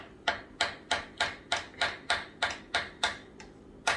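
A spoon clinking against the side of a glass Pyrex measuring cup while stirring thick melted chocolate chips and sweetened condensed milk. About a dozen sharp clicks come in a steady rhythm of roughly three a second and stop shortly before the end.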